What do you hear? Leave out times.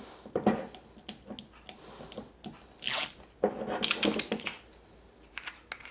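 Thick barbecue sauce pouring from a bottle onto shredded pork in a slow cooker.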